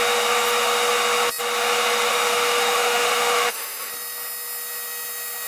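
AC TIG welding arc on 7075 aluminum, buzzing steadily with a hiss. It breaks off for an instant about a second in and goes straight on. Near three and a half seconds in it turns a little quieter, with a higher whine.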